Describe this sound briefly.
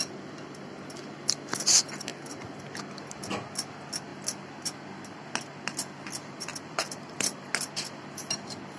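A spoon clinking and scraping against a glass bowl while wheat flour is mixed with hot oil: irregular sharp clicks.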